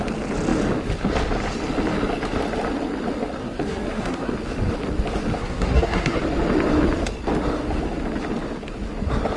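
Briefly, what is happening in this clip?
Mountain bike being ridden over a muddy trail.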